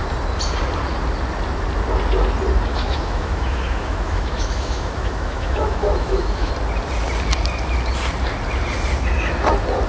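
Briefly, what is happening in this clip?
Outdoor ambience: small birds chirp now and then over a steady low rumble.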